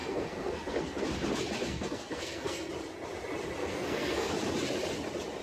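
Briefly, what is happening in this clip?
Freight train cars rolling directly overhead, heard from between the rails: a loud, steady rumble and rattle of steel wheels and car bodies.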